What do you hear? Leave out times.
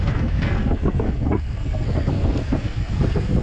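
Wind rushing over the microphone while a mountain bike rolls fast down a loose gravel trail, the tyres crunching and the bike rattling over stones.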